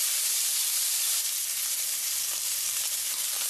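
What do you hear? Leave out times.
Beef tenderloin searing in hot oil in a skillet: a steady sizzle as the meat browns.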